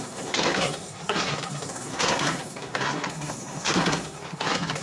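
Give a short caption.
Automatic wire-bending machine forming tea-strainer wire, running in a steady cycle.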